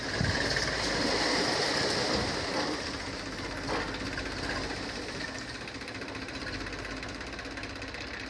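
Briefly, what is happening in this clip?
Farm tractor's diesel engine running with a tipping trailer's bed raised, its note rising and dipping.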